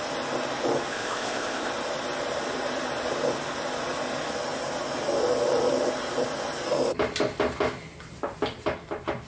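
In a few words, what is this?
torch, chain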